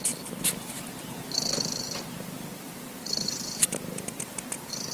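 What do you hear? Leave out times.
Domestic cat purring faintly and steadily up close while being stroked.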